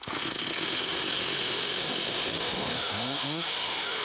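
Chainsaw mounted in an Alaskan chainsaw mill, running hard from just after the start, with its engine pitch climbing and then falling back near the end.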